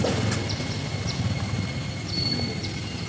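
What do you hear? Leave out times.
Outdoor background noise.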